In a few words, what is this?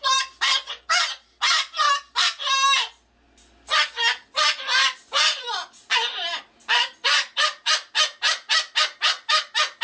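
cockatoo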